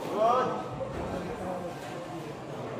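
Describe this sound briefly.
Background crowd chatter.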